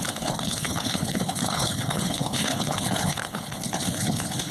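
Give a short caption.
Grass fire burning, the dry grass crackling with many irregular snaps over a steady hiss.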